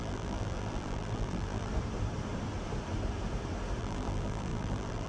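Steady road and engine noise heard from inside a moving car's cabin, an even rushing hiss with no changes.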